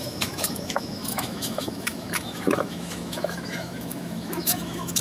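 A few faint, sparse clicks of a kitchen knife cutting raw chayote held in the hand, over near silence.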